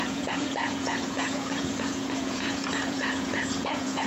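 A dog whimpering faintly in short, soft whines, with light clicks and taps close to the microphone over a steady low hum.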